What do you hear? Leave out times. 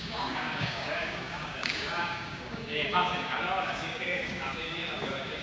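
Indistinct voices talking in the background.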